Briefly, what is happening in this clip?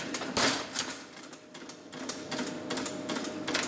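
Mechanical power hammer running, its ram pounding a hot iron collar on a forming tool in rapid repeated blows.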